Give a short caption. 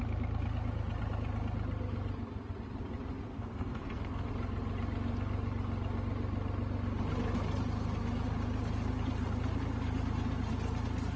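Tractor diesel engine running steadily under load, driving a front-mounted reaper binder that is cutting wheat.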